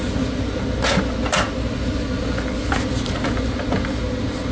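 Plastic clicks from the cover of an HPRT photo printer's paper compartment being opened: two sharp clicks about a second and one and a half seconds in, then a few fainter taps, over a faint steady low hum.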